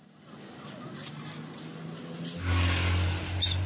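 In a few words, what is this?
air hose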